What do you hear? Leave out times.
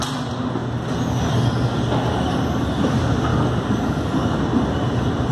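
Escalator running: a steady low mechanical hum under even background noise.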